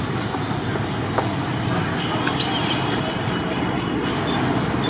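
Steady outdoor background noise with one short, high-pitched call that sweeps up and then down, about halfway through.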